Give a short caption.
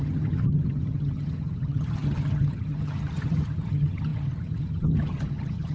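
Wind rumbling on the microphone, with distant fireworks thudding several times.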